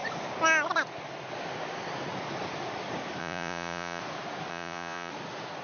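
Steady rush of coastal wind and sea surf at the top of a seaside lighthouse. About half a second in comes one short, high-pitched vocal call.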